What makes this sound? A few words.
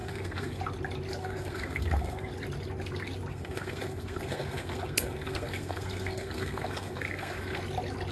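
motor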